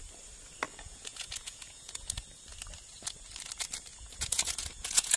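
A wood cooking fire crackling with scattered sharp pops, then a dense run of crinkling and crackling near the end, over a faint steady insect drone.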